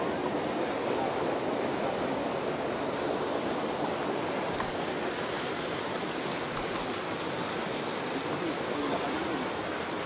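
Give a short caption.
Water rushing steadily: an even, unbroken hiss with no rhythm or pauses.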